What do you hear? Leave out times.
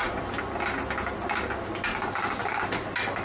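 Wooden rolling pin knocking and clacking on a floured granite counter as pizza dough is rolled out.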